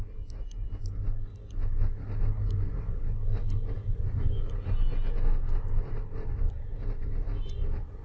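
A steady low rumble with faint, irregular clicks over it.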